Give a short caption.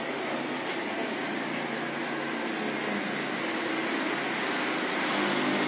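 Steady rushing hiss of a gas burner under a wok, with food frying in the oil.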